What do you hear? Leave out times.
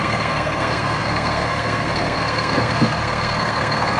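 Diesel engines of farm machinery, a telehandler and a tractor, running steadily under load while pulling machines stuck in mud out of a field.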